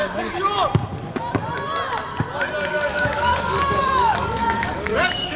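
Men's voices shouting and calling to each other across a football pitch, with a few sharp thuds of the ball being kicked in the first half.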